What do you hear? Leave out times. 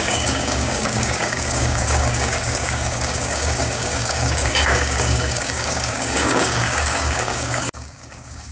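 Potato-fenugreek curry gravy simmering in a pan on the stove.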